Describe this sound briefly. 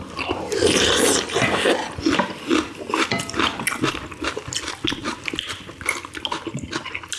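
Several people eating ginseng chicken soup close to the microphones: wet chewing, lip-smacking and slurping of broth, with spoons and chopsticks clicking against bowls.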